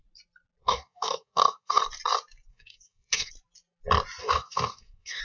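A person oinking like a pig: about five short oinks in quick succession, roughly three a second, then another quick run of oinks about four seconds in.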